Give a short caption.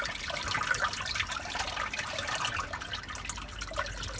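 Dirty water trickling, dripping and bubbling in a drain inspection chamber flooded by a blocked drain.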